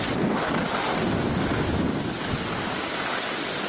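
Wind buffeting the camera's microphone while skiing downhill: a steady rushing noise that eases a little about two seconds in.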